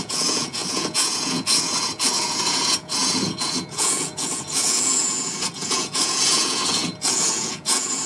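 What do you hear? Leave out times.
Wood lathe turning, with a tool cutting into the spinning wood: a steady high hissing scrape over a faint steady whine, broken by frequent brief gaps.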